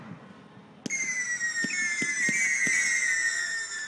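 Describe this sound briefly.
Fireworks display: rapid crackling bursts and bangs.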